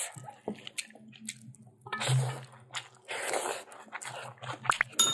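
Close-miked eating by hand: fingers squishing and mixing rice, chicken and greens on a plate, then wet chewing and mouth smacks. A short high ringing tone sounds near the end.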